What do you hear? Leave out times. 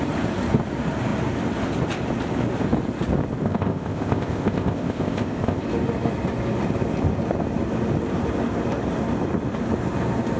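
Class 09 diesel shunter under way, its English Electric six-cylinder diesel engine running steadily along with the rumble of wheels on the rails.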